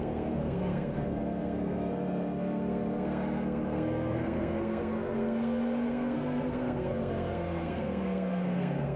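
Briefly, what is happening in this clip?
A loud engine running continuously under load.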